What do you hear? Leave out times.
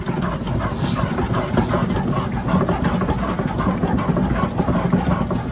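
Wooden-framed dog treadmill running under a trotting pit bull.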